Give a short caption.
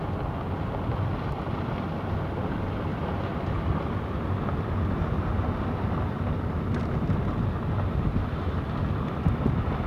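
Steady road noise of a vehicle driving on a gravel road, heard from inside the cabin: tyres on gravel and engine, with a few faint ticks.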